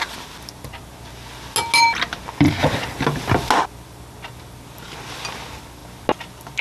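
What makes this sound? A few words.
plastic bag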